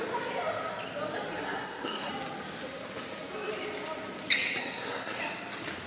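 Badminton rackets hitting a shuttlecock during a rally: sharp cracks, the loudest one late in, echoing in a large sports hall over a background of voices.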